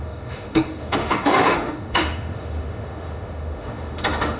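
Short metal clicks and clatters of kitchen utensils (tongs and a tawa) being handled at a gas stove. There are a few separate knocks, the loudest about one and a half seconds in, and another quick cluster near the end.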